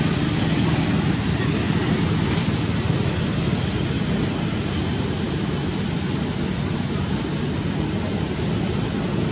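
Steady rushing outdoor background noise with no distinct animal calls or knocks.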